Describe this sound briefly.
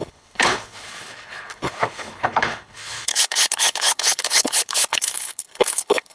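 Workshop handling noise on plywood: short scrapes, knocks and rubbing as parts are moved and worked.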